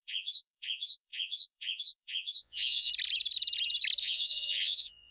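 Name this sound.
bird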